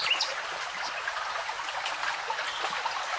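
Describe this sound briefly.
Shallow forest stream trickling over rocks, with birds chirping now and then above it.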